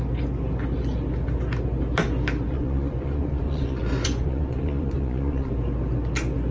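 Close-miked eating: chewing a taco with a crisp baked-cheese shell, with a few sharp crunchy clicks, the loudest about two seconds in, over a steady low hum.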